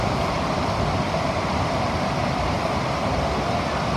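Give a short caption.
Cabin noise of an SMRT CT251 metro train running in a tunnel: a steady rumble and rush of wheels on rail with a strong mid-pitched hum, holding an even level.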